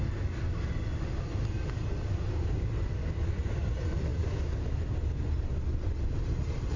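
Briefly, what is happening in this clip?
Double-stack intermodal train's loaded well cars rolling past close by: a steady rumble of steel wheels on rail, with some clickety-clack over the joints.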